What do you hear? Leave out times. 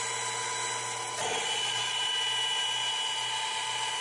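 Benchtop band saw running with a steady whine and low hum while its blade cuts small pieces of thin wood.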